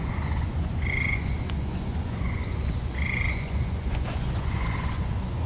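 Frogs calling: short trilled calls repeated every second or so, over a steady low rumble, fading in at the start. A faint bird chirp about two seconds in.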